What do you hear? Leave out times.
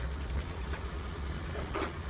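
A steady hiss over a low hum.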